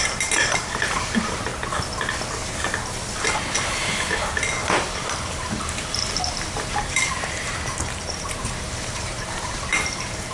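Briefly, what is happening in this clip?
Cats eating from food bowls close by: scattered small clicks and clinks of food and teeth against the bowls.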